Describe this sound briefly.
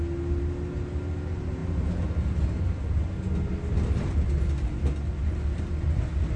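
Inside the cabin of a Nova Bus LFS city bus on the move: a steady low engine and road rumble.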